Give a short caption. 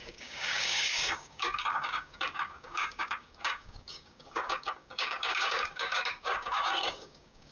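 Irregular clicks, light rattles and scratchy rubbing of metal and plastic as a 120 mm fan is fitted onto a Thermalright Assassin X 120R SE V2 tower CPU cooler with its wire fan clips.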